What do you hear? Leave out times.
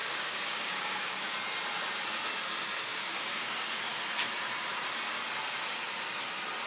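Model railway train running past on its track: a steady whirring of the locomotive's small electric motor and the wheels of a long rake of tank wagons rolling on the rails.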